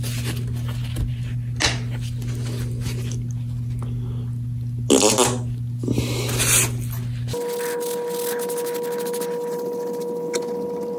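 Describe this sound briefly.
Polishing cloth rubbing over a lacquered guitar body.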